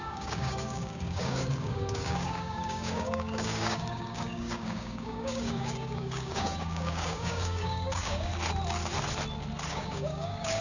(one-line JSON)
{"title": "Tainan south gate 台南大南門 - Walking on the graveled path", "date": "2014-06-28 16:30:00", "description": "Walking on the graveled path in the historical monument. 行經大南門古跡中的石子路", "latitude": "22.99", "longitude": "120.20", "altitude": "17", "timezone": "Asia/Taipei"}